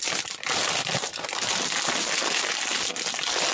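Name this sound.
chip bag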